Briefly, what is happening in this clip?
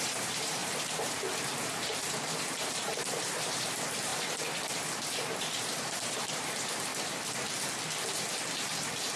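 Steady rain falling on an empty street, a constant wash of rain with many distinct drops ticking close by.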